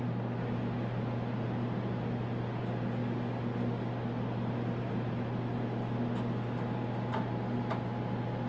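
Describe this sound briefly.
Steady low machine hum of cooling fans or air conditioning in a telecom equipment room.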